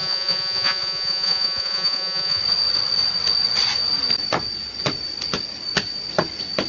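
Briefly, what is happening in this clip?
Steady high-pitched insect drone.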